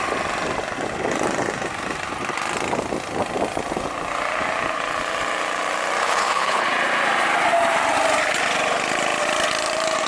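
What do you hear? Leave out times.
Predator 212cc single-cylinder four-stroke engine of a homemade go-kart with a Comet torque converter, running under load as the kart drives, its pitch rising and falling with the throttle.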